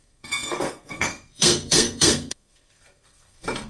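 Hammer blows on a BMW E36's front suspension as the hub is knocked free: a few lighter knocks, then three hard strikes in quick succession.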